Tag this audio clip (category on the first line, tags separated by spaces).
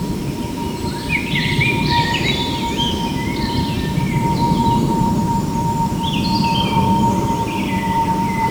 Soundscapes > Nature
modified-soundscape soundscape field-recording artistic-intervention nature weather-data data-to-sound sound-installation Dendrophone raspberry-pi alice-holt-forest natural-soundscape phenological-recording